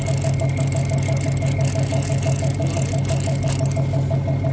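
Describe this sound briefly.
A fishing boat's engine running steadily with an even, low throb and a thin steady whine above it.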